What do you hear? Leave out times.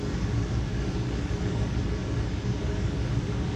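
Steady low hum of running machinery.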